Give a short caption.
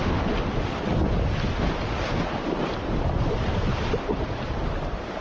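River riffles rushing and splashing around an inflatable kayak as paddle blades dip into the water, with wind buffeting the microphone.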